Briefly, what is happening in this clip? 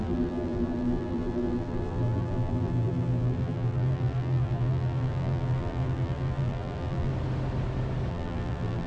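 Bass boat's outboard motor running at speed across the water, a steady engine note that shifts slightly in pitch a couple of times, over rushing wind and water noise.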